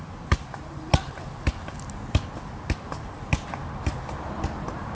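Soccer ball being kept up with the feet and knees: a short thump on each touch, in a steady rhythm of a little under two a second, fainter in the second half.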